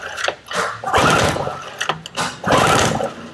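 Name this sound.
pull starter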